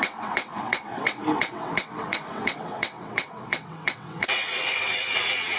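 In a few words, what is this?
hammer; angle grinder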